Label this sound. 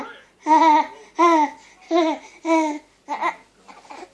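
baby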